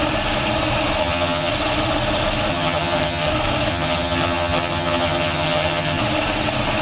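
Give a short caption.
Mobile Dimension portable sawmill running steadily while its circular saw cuts along a squared log, an even engine drone with a constant high whine over it.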